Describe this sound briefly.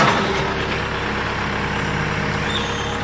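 Tata Hitachi Zaxis 120 excavator's diesel engine running steadily under load as it digs.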